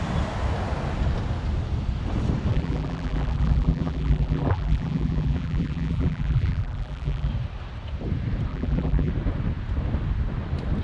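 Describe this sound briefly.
Wind buffeting a moving camera's microphone.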